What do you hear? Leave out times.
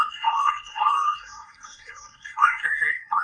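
Domestic canary singing.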